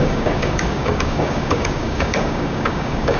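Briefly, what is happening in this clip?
Buttons of a push-button desk telephone clicking as a number is dialed: a dozen or so short, irregular key presses, with no dial tones heard.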